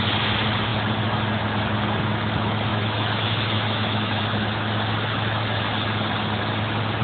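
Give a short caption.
A steady, low machine hum over a constant hiss, unchanging throughout.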